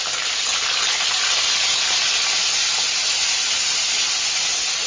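Tomato paste frying in hot ghee and oil in a kadhai: a loud, steady sizzle that builds over the first second, just after the wet paste goes into the hot fat.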